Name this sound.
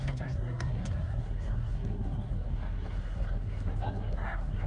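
car engine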